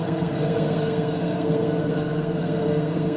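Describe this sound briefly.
Sound score of a stage dance piece: a steady, unchanging drone of several held low tones over an even hiss.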